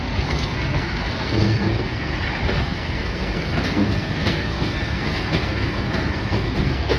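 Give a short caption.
Passenger train running, heard from the open side of a moving coach: a steady rumble of wheels on the track with rail-joint clicks.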